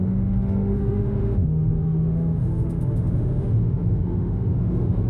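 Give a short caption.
2014 VW Golf VII R's turbocharged 2.0-litre four-cylinder accelerating hard, heard from inside the cabin over road and tyre roar.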